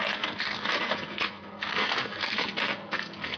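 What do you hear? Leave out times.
Packaging crinkling and rustling as it is handled, a dense irregular run of sharp crackles and clicks with short pauses.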